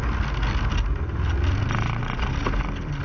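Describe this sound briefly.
2015 Polaris RZR XP4 1000's parallel-twin engine running under way, its pitch rising and falling repeatedly with the throttle. Scattered short knocks come through over the engine noise.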